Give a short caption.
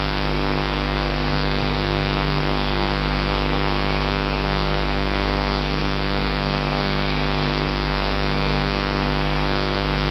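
Steady, unchanging electrical hum made of many evenly spaced tones, at a low level.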